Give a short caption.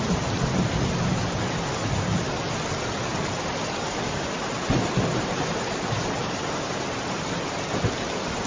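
Steady, heavy rain falling, an even hiss throughout, with a low rumble swelling up several times.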